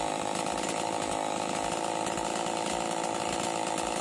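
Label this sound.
brush cutter engine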